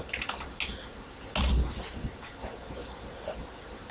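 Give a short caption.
Computer keyboard typing.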